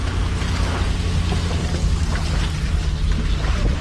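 Low, steady rumble and hum of a boat being towed on its trailer by a pickup up a launch ramp, with wind noise on the microphone.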